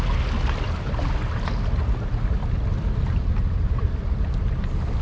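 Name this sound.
wind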